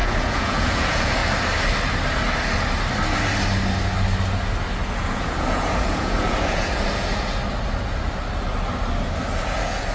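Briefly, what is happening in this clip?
Steady highway driving noise.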